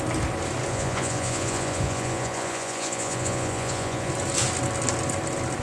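Bible pages being leafed through, a soft rustling with light scattered clicks over a steady room hum.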